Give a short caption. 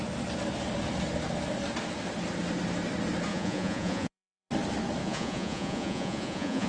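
Commercial masala (spice) grinding mill running steadily under load while dry seeds are fed into it: a steady mechanical hum over a rushing grinding noise.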